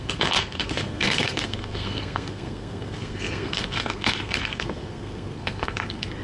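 Thin plastic ice-cream wrapper crinkling as it is handled and turned over, in several short bursts.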